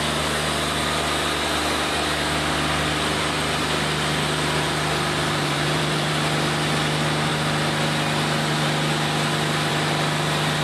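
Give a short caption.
Wood-Mizer LT40 hydraulic band sawmill running steadily at an even pitch.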